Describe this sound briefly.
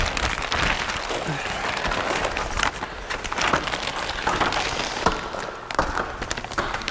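Thin plastic sheeting crinkling and rustling as it is unrolled and pulled up over a ladder and frame, with sharp irregular crackles throughout.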